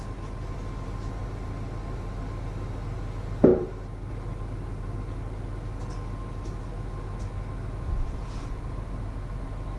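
Steady low hum with a faint steady whine. One sharp knock about three and a half seconds in, and a softer bump near the end.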